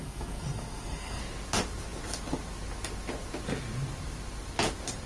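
Knife cutting through the tape on a cardboard camera box, with light scraping and small ticks and two sharp clicks about three seconds apart.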